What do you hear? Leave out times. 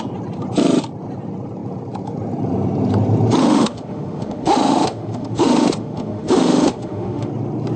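Pneumatic impact wrench running in short bursts on a truck's wheel nuts.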